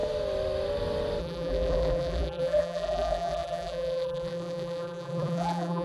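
Small quadcopter's electric motors whining, several close tones shifting pitch together as it manoeuvres, over a low rumble. From about four seconds in, a deeper tone climbs steadily.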